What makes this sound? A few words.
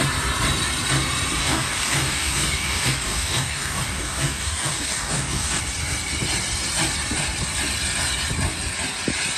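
steam locomotive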